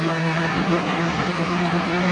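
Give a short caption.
A pulling tractor's big diesel engine running at the starting line.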